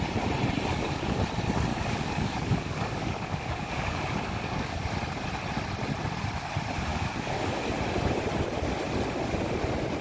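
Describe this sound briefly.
Surf breaking on a rocky shore, mixed with wind buffeting the microphone: a steady rushing noise with a low, fluttering rumble.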